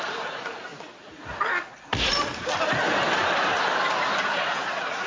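Studio audience laughing. A sharp thump about two seconds in sets off a fresh, louder wave of laughter.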